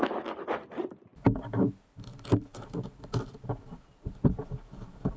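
Taped cardboard parcel being cut and torn open: irregular rustling, scraping and tearing of packaging, with a few light knocks of the box against a tabletop.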